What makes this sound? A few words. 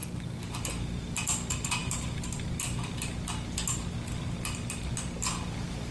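Allen wrench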